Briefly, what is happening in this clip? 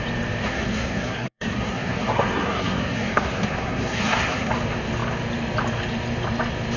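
Ice maker machine running, with a steady low hum and water trickling inside it, and a few faint ticks.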